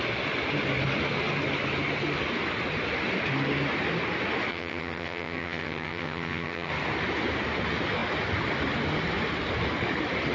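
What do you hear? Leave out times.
Rushing of fast-flowing floodwater on a swollen river.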